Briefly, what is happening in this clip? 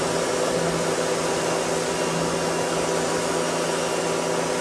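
Pressure washer running steadily: a constant motor-and-pump hum under the hiss of the water jet spraying a pickup truck's body.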